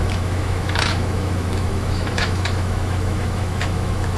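Scattered light clicks of plastic Lego bricks being picked up and handled, a few in all, the sharpest near the end, over a steady low hum.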